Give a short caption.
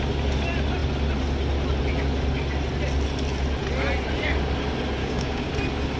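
Steady low drone of sugar-factory machinery.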